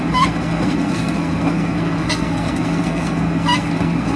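Plush squeaky dog toy squeaking three short times as it is squeezed and twisted in the hands, over a steady low hum.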